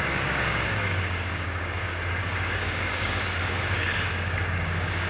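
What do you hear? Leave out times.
Paramotor's Polini two-stroke engine and propeller running steadily in flight, its pitch wavering slightly.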